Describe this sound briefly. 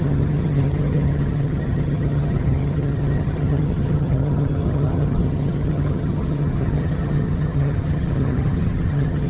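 Steady road, wind and engine noise inside the cabin of a Ford Fiesta 1.0 EcoBoost, its turbocharged three-cylinder running while the car cruises at high speed.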